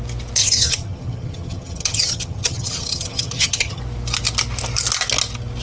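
Plastic wrapping on an LOL Surprise ball crinkling and tearing as it is peeled off by hand, in a string of short rustles and clicks that grow busier in the second half, over a steady low hum.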